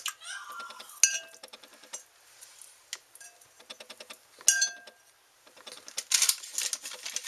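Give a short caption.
Kitchen dishes and utensils clinking and knocking as marinated salmon fillets are lifted out of their dish onto a baking-paper-lined tray, with a few short ringing clinks and two sharp knocks.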